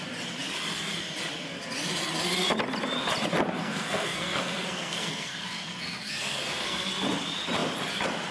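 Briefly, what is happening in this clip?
Electric motors of R/C monster trucks whining, rising and falling with the throttle, with several sharp thumps as the trucks land off ramps and hit obstacles.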